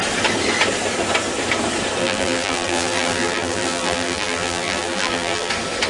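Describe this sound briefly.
Steam tank locomotive with its coaches passing by under steam: hissing steam and exhaust with a rattle of clicks from wheels on the track.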